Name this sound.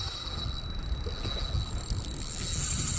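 fishing reel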